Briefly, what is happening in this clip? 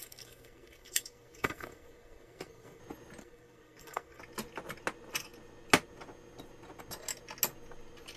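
Microphone being handled close up as its fallen stand mount is fiddled with.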